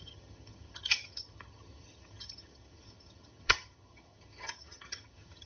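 Light plastic clicks and ticks from a small screw being tightened on a cheap clear plastic clip-on action base, to make its loose clamp grip tighter. About six scattered clicks, the sharpest a little past halfway.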